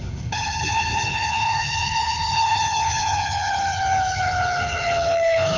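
A siren starts abruptly about half a second in and holds one long wail that rises slightly and then slides slowly down in pitch, over the low rumble of cruising car engines.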